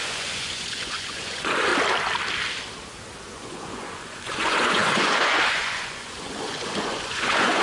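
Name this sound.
ocean waves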